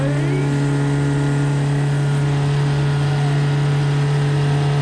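Custom rock crawler's engine held at steady revs as the buggy works up a rock step, a loud unchanging drone with no rise or fall in pitch.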